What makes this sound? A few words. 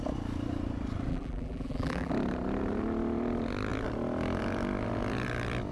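dirt bike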